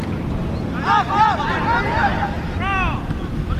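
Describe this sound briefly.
Players' shouts and calls on a football pitch over a steady rumble of crowd and wind noise.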